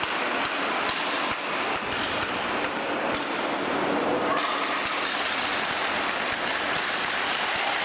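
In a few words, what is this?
rink noise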